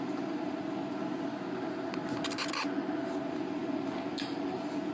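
A quick cluster of sharp clicks and taps about halfway through, with one more click near the end, from handling the glass bowl and utensils, over a steady low room hum.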